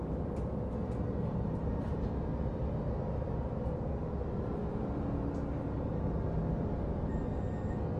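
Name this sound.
rumble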